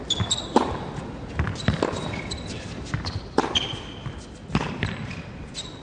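Tennis rally on a hard court: sharp pops of rackets striking the ball and the ball bouncing, with short high squeaks of tennis shoes braking and turning on the court between shots.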